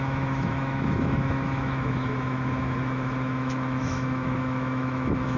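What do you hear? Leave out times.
Electric motor and propeller of an RC FPV plane running at cruise throttle: a steady drone with a low hum and wind noise.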